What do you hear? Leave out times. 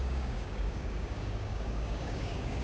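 Hong Kong double-decker electric tram running on its street rails, a steady low rumble mixed with city traffic.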